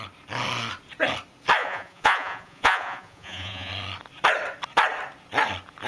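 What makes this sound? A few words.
dog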